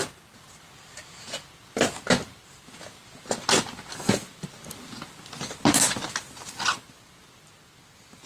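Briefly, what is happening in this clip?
Plastic DIN-rail electrical modules (a programmable relay, a motor protection switch, a contactor) being handled and set down on a workbench: a series of short knocks, clacks and scrapes.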